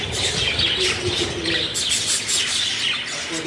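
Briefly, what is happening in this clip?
Flock of budgerigars (parakeets) chirping and warbling without a break, many birds overlapping in a dense chatter.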